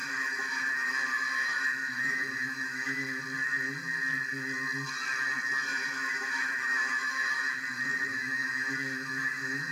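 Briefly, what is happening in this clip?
Electroacoustic sound poetry: a voice layered on itself through a tape-loop machine and a reverberation chamber into a dense, steady drone of many held pitches.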